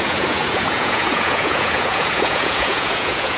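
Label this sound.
waterfall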